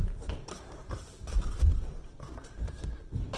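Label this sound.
cardboard tubes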